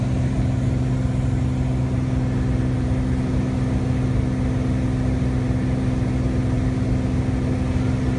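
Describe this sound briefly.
Beech Debonair's six-cylinder piston engine and propeller droning steadily, heard from inside the cockpit during the landing approach.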